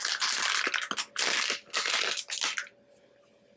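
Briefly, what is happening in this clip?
Crinkling and crackling of a metallized anti-static bag as it is handled and unwrapped.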